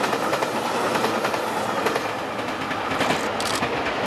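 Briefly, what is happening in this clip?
Nanpu limited express diesel multiple unit passing close by, its wheels clattering over the rail joints.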